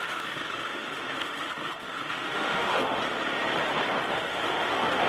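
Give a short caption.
Sherco enduro motorcycle engine running under way.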